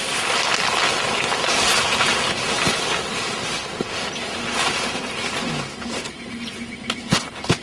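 Snow crunching and nylon jacket rustling as a person crawls on hands and knees into a low snow igloo; the scraping fades as he gets inside. Two sharp clicks near the end.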